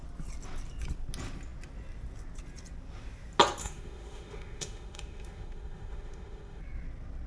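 Small clinks and taps of hands handling food and utensils at a kitchen counter, with one sharp click a little under three and a half seconds in.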